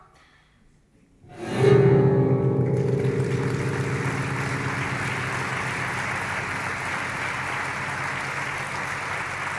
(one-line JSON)
{"title": "Teatro Biondo, 90133 Palermo, Italia (latitude: 38.11733 longitude: 13.36245)", "description": "applausi Locandiera (romanlux) edirol r-09hr\n29 gen 2010", "latitude": "38.12", "longitude": "13.36", "altitude": "20", "timezone": "Europe/Berlin"}